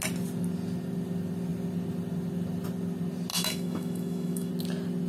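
Metal teaspoon clinking lightly against crockery while sauce is spooned out: a couple of small clicks near the start and one sharper clink a little past halfway, over a steady low hum.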